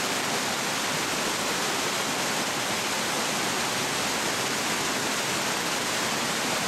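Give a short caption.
A waterfall cascading over rock ledges.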